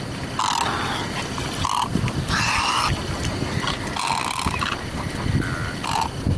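Wading birds giving a series of short, harsh, raspy croaks, about six calls, the longest a little after two seconds in.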